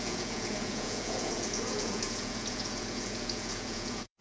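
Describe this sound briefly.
Electric tomato and chilli sauce pulping machine running steadily: a constant motor hum under a hissing, spattering wash of noise from the pulp being processed.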